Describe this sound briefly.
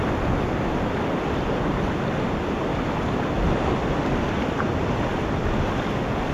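Surf washing up on a sandy beach in a steady rush, with wind buffeting the microphone.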